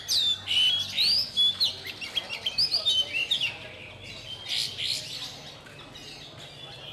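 Oriental magpie-robin singing: a fast run of clear whistled notes and sweeping up-and-down glides mixed with harsher notes, busiest in the first half, then thinning to shorter phrases.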